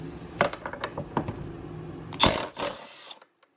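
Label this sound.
impact driver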